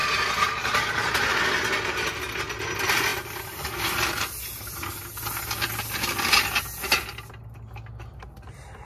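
Small piston air compressor of a portable tire inflator running with a fast mechanical rattle and hum, pumping air into a car tire through a hose chuck held on the valve stem. It is loudest at first, turns patchier, and drops away about three quarters of the way through.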